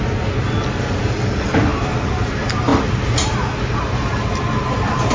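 Steady low hum of a restaurant's background, with two light knocks of ceramic bowls being set down and picked up, about one and a half and two and a half seconds in.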